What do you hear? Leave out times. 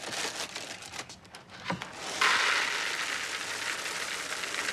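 Cereal box rustling.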